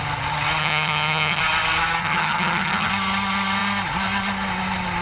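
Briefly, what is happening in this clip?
Onboard sound of a TKM Extreme racing kart's two-stroke engine running hard in a pack.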